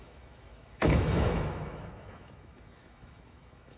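The hood of a 1985 Chevrolet Camaro Z28 slammed shut: one loud bang about a second in, echoing and dying away over a second or so.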